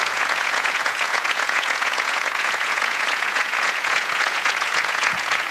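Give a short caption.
A studio audience applauding steadily, many hands clapping together.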